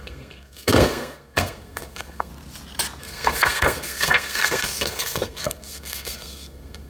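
Pages of a hardcover book being turned and pressed flat by hand: a run of paper rustles and light slaps. There is a heavier thump about half a second in.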